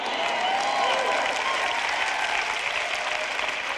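Large audience applauding steadily, with a few voices calling out about a second in.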